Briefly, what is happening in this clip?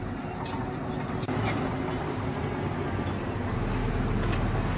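Diesel engines of a small crawler bulldozer and a dump truck working under load, with scattered clanks.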